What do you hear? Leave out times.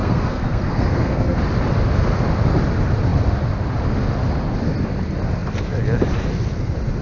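Wind rushing over the microphone with water hissing and slapping around a windsurf board.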